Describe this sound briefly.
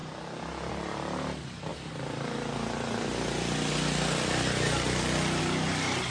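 A motor vehicle drives past unseen.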